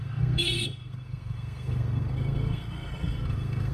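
KTM RC 200 single-cylinder engine running steadily on the move, with a short horn beep about half a second in.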